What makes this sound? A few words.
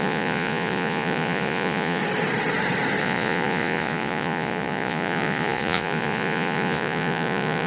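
metal lathe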